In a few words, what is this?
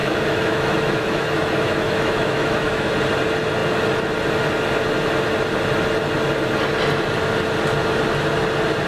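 lathe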